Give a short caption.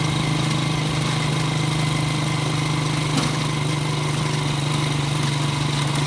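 Motorcycle engine running steadily while riding along, an even low hum with no change in speed.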